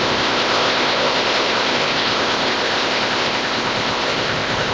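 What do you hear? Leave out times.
Heavy rain pouring steadily onto a concrete yard and nearby roofs.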